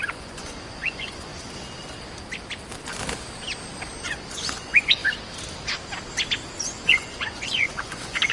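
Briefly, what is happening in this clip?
Bulbuls calling.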